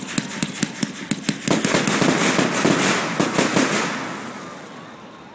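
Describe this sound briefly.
Aerial fireworks launching and bursting in rapid volleys: sharp bangs with crackling between them.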